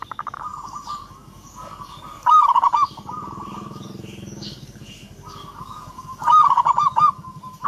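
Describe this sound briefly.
Zebra dove cooing.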